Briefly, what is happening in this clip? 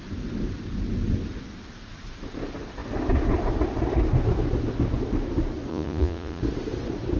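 Thunderstorm: rolling thunder rumbling over steady rain.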